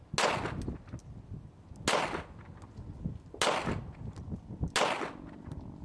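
Ruger Mark III Hunter .22 LR semi-automatic pistol fired four times, slow aimed shots about a second and a half apart, each crack followed by a short echo.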